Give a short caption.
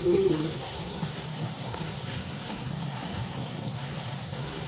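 Steady low sizzle from a pot of sweet rice cooking on the stove, its water cooked off.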